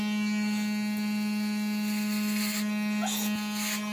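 Corded electric hair clippers running with a steady low buzz, trimming the hair around the ear. The buzz drops slightly for about a second near the end, then comes back up.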